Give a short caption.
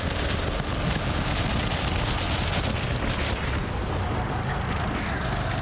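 Go-kart engine running at speed, its pitch rising and falling again and again as the kart accelerates and slows through corners, under heavy wind noise on the microphone.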